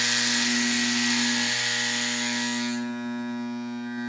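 Andis Master hair clipper's magnetic motor running with a loud rattling from the blade assembly, which cuts out about three seconds in as the tension screw is turned, leaving a steady humming. The rattle going away marks the right blade tension being reached.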